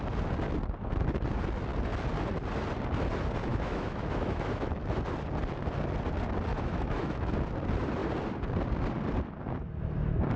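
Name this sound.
wind noise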